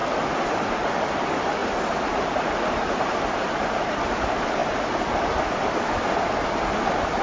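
Shallow mountain stream running over flat rock slabs: a steady rush of water that holds even throughout.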